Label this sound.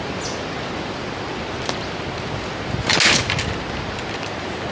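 bird wings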